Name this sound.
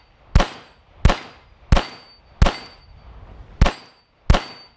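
pistol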